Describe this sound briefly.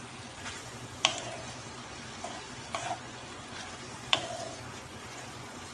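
Wooden spatula stirring chopped vegetables in a pan as they fry, with scattered short knocks and scrapes against the pan over a faint, steady sizzle.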